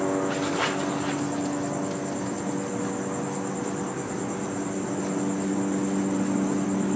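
Crickets trilling steadily at a high pitch over a low steady hum, with a single short click about a second in.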